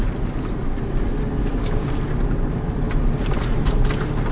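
Toyota 4Runner driving slowly over a rocky dirt trail, heard from inside the cabin: a steady low engine and tyre rumble with a faint steady hum, and a few light rattles near the end.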